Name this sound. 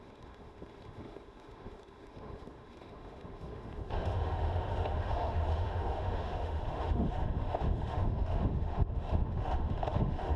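wind noise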